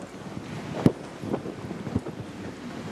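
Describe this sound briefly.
Microphone handling noise.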